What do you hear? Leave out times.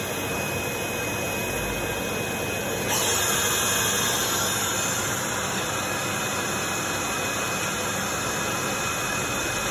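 Running workshop machinery giving a steady whirring hiss with a faint high whine.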